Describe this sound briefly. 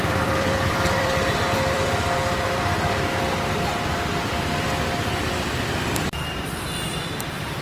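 A steady motor drone over a low rumble, with a held humming note.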